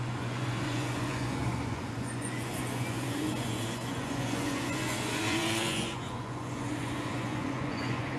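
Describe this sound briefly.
Car engine and tyre noise heard from inside the moving car, a steady low hum under road rush.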